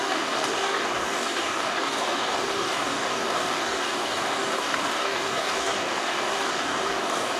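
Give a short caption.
Steady hiss with a constant hum on the soundtrack of silent film footage. It is noise from the film transfer, not any sound of the work on screen.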